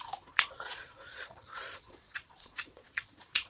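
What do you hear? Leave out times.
Close-miked eating sounds of local chicken curry and rice eaten by hand: irregular sharp clicks and crackles of chewing and biting.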